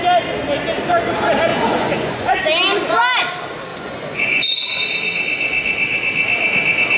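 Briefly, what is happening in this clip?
Coaches shouting.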